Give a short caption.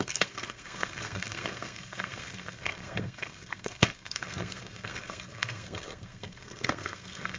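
Re-formed gym chalk crushed and crumbled between bare hands in loose chalk powder: gritty, crunchy crackling throughout, with a few sharp snaps as chunks break.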